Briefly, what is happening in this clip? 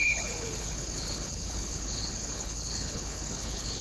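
Summer woodland ambience: a steady high-pitched trill with a regular repeating chirp.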